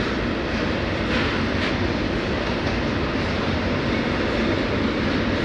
ratingen, zum blauen see, bahngleis, kalkbahn
durchfahrt der kalkbahn an einem geschlossenen bahndurchgang, nachmittags
- soundmap nrw
project: social ambiences/ listen to the people - in & outdoor nearfield recordings